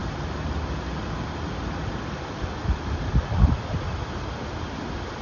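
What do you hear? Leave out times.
Steady low background rumble of road traffic at a level crossing with the barriers down, with no crossing alarm or train heard.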